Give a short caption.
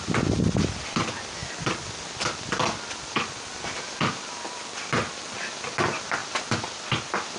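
A pink football repeatedly bouncing and being struck on paving.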